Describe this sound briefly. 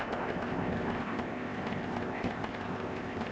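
O gauge model coal train of hopper wagons rolling along the track: a steady rumble of wheels with rapid clicking over the rail joints.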